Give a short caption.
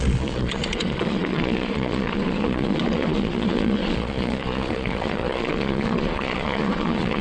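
Mountain bike riding downhill over a rough trail: steady tyre rumble with frequent small knocks and rattles from the bike, and wind on the microphone.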